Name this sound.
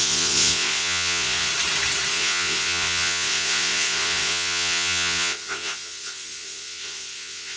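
frying meat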